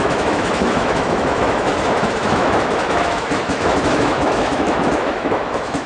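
Paintball markers firing rapidly from several players at once, the shots overlapping into a continuous clatter that echoes around a large indoor hall.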